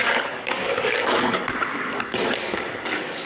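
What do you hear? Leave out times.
Fingerboard rolling on rough concrete ramps, its small wheels making a rushing, gritty noise, broken by several sharp clacks as the board pops, lands and knocks against the surface.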